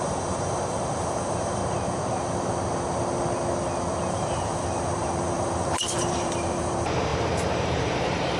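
A golf driver striking a ball off the tee: one sharp crack about five and a half seconds in, over a steady background hiss.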